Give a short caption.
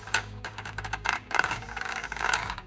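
Clicks and clatter of a LEGO pinball game in play: the plastic ball rattling over the studded LEGO baseplate and the hand-worked LEGO flippers clicking, several sharp knocks in quick succession.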